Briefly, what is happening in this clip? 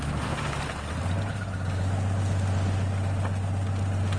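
Rail rotary snow blower cutting through hard-packed snow: a loud, steady engine drone under a constant rushing, crunching noise of snow being chewed up and thrown.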